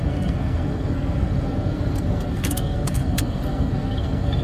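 Vehicle engine idling, a steady low rumble heard from inside the cab, with a few light clicks about three seconds in.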